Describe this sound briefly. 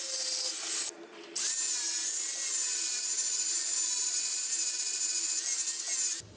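Angle grinder with an abrasive disc grinding the cut edge of a square steel tube section.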